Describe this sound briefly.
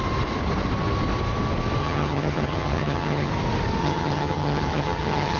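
Sodi rental go-kart's engine running hard, its pitch rising and falling as the kart speeds up out of corners and slows into them, over heavy wind rush and rumble on the onboard microphone.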